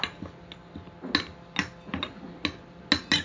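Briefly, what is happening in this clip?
Metal spoon and fork clinking and scraping against ceramic bowls and a plate while eating. The clinks come at irregular intervals.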